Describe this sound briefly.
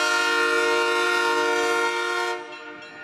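ALCO FPA diesel locomotives of the New York & Lake Erie Railroad running, with their air horn sounding two long blasts.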